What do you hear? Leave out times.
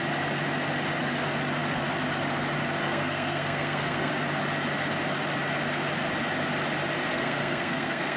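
Seven-brush roll-over car washing machine running: a steady, loud mechanical roar with a constant high whine on top.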